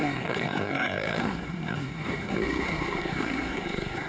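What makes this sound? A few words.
dirt bike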